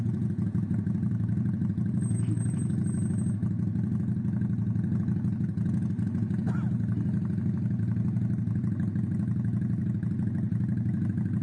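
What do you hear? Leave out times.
WMOTO V16 V-twin cruiser engine running at a steady idle through a newly fitted custom aftermarket exhaust, loud and even throughout.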